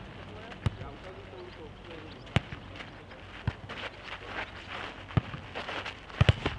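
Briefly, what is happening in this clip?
Futnet rally: a ball kicked back and forth over the net and bouncing on the court, giving sharp, irregular knocks throughout, with players' voices calling in between.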